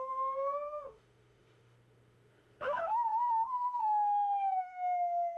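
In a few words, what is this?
dog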